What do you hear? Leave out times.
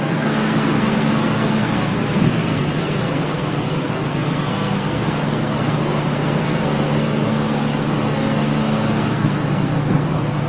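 An electric RC aerobatic plane's motor and Xoar 13x7 propeller buzz, coming and going in pitch and loudness as the plane flies about, over a steady low engine hum.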